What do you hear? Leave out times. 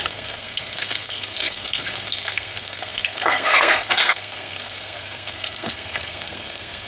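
Saltfish fritters frying in hot oil.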